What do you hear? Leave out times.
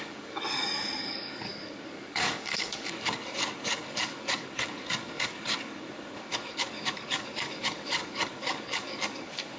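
Chef's knife chopping and mincing fresh green chili peppers on a wooden cutting board.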